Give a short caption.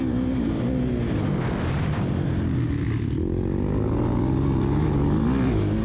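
KTM 250 SX-F motocross bike's single-cylinder four-stroke engine heard from on board, revving up and falling back over and over as the throttle is opened and shut and the gears are changed.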